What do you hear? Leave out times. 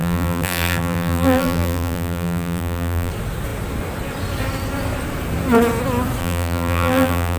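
Asian honey bees (Apis cerana) buzzing around an opened box hive: a steady low hum, with a few brief louder buzzes rising over it.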